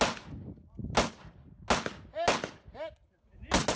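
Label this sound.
gunshots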